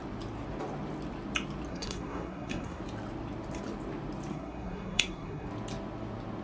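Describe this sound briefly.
Close-miked eating sounds: wet chewing and mouth smacks, with scattered sharp clicks, and fingers pressing sticky rice against the tabletop.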